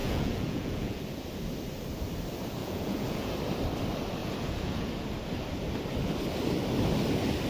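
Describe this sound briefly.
Sea surf breaking and washing up a sandy beach, the rush of water rising and falling as each wave comes in, with wind rumbling on the microphone.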